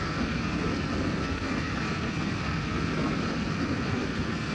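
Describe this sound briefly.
Motorcycle cruising at a steady speed: engine and rushing wind, even and unchanging throughout.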